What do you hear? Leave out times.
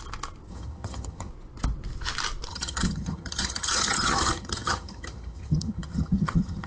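A foil trading-card pack being torn open and crinkled.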